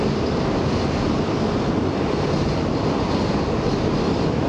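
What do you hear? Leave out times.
R62A subway car running at speed through a tunnel, heard from inside the car: a loud, steady noise of wheels on rails.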